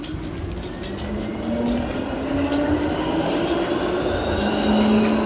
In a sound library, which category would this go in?
Sound effects > Vehicles